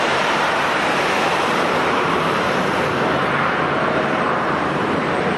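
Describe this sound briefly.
Jet airliner engines making a steady, even rushing noise that holds without a break.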